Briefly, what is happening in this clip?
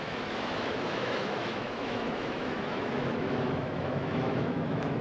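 Large stadium crowd cheering and applauding, a steady wash of noise.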